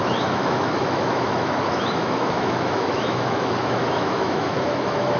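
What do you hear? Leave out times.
Honeybee buzzing among flowers, its wing hum coming and going over a steady outdoor hiss.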